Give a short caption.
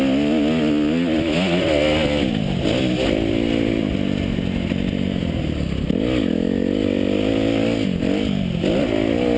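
Motocross bike engine revving hard under the rider.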